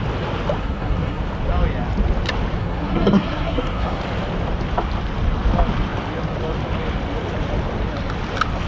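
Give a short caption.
Steady wind buffeting the microphone over the sound of sea water below, with a few sharp clicks.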